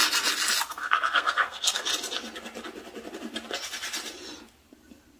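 A manual toothbrush scrubbing teeth with quick back-and-forth strokes through toothpaste foam, stopping about four seconds in.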